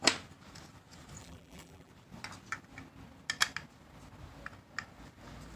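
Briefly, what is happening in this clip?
Hard plastic parts of a GoPro Hero 5 dive housing clicking and tapping irregularly as they are handled and fitted together: the housing pushed into its mounting buckle and a thumbscrew slid through, with knocks of the case on a wooden table.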